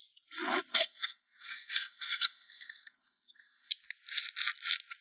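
Wet sucking and cracking sounds of someone eating spicy boiled crayfish by hand, sucking the shells, in short irregular clicks. Behind them runs a steady high drone of insects.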